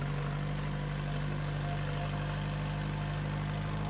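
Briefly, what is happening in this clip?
Small compact tractor's diesel engine running at a steady, even speed while the tractor is driven slowly.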